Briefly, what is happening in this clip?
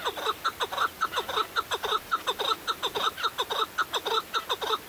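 Chukar partridge calling.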